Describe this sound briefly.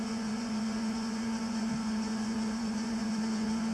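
A steady hum on one constant low note, with fainter higher tones held above it.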